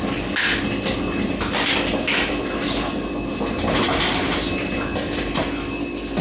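Seasoning being shaken out of a sachet into a multicooker pot: a short rustling hiss at the start, then scattered light clicks and taps of hands and packet at the pot, over a faint steady hum.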